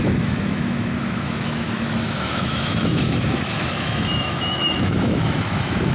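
Motorcycles and light road traffic crossing the railway tracks, engines swelling and fading as each one passes.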